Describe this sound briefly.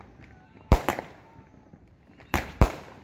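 World Class Fireworks "Pee-Ka-Boo" 25-shot, 200-gram firework cake firing.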